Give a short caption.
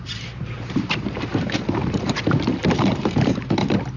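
Irregular knocks and clicks from a fishing kayak and its tackle while a bass is fought to the boat on a bent rod, over a steady low hum.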